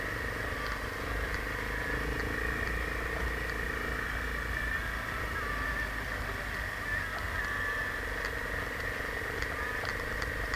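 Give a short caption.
Enduro motorcycle engine running at low speed as the bike rolls through snow, a steady low drone with a few faint ticks.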